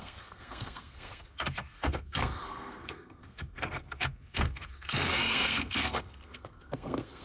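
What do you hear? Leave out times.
Makita cordless power tool running in short bursts to back out the 10 mm bolts holding a car's lower dash panel.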